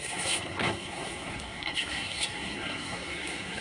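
A car's steady low hum with a loud sharp knock a little under a second in, then two fainter clicks around two seconds in.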